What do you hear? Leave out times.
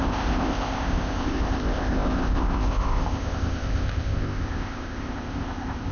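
A motor vehicle passing close by.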